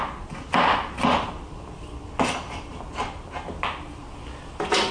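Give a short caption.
Kitchen knife chopping carrots on a plastic cutting board.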